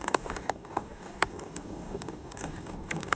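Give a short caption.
Wood fire crackling under a cooking pot, with irregular sharp pops over a low steady rush.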